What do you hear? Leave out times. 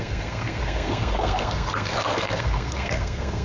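Shallow seawater lapping.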